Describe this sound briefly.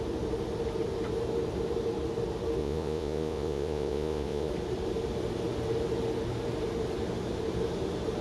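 Automatic car wash running, heard from inside the car's closed cabin: a steady rumble and hum of the wash equipment and water on the bodywork.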